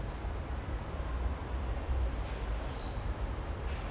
Parque - Tenente Siqueira Campos - Trianon - Rua Peixoto Gomide, 949 - Cerqueira César, São Paulo - SP, 01409-001, Brasil - Silencio e contraste
O local e uma passagem com pouco fluxo de pessoas e bastante arvores, foi utilizado um gravador tascam dr-40 fixado em um tripé.
- Cerqueira César, São Paulo - SP, Brazil